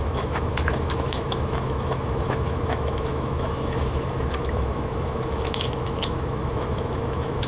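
Close-up mouth sounds of someone chewing soft smoked turkey leg meat: scattered wet clicks and smacks, over a faint steady hum.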